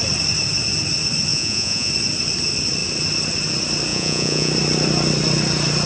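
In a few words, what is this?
insects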